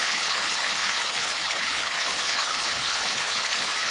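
Chicken gizzards frying in a stainless steel pan: a steady hissing sizzle with small crackles.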